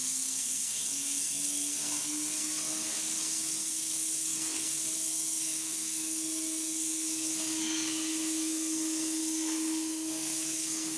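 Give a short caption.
Blue Elephant ELE1325 CNC router spindle running with a steady whine while its bit cuts a clear plastic sheet.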